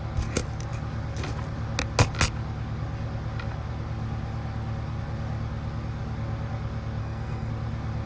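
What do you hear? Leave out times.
Steady low hum with a few faint held tones, like electrical or room hum picked up by the microphone.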